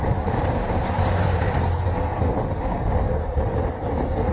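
Wind rushing over the microphone of a handlebar-mounted action camera on a moving road bike, mixed with tyre noise on asphalt: a steady low rumble.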